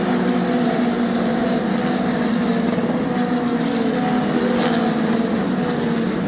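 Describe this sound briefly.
Several single-seater race car engines running on track, their engine notes repeatedly sliding down in pitch as they pass or slow, overlapping without pause.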